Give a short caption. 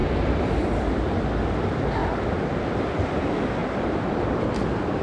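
Fast river rapids rushing over rocks: a steady, even noise of moving water.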